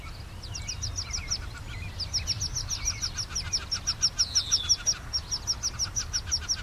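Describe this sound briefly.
Small birds singing.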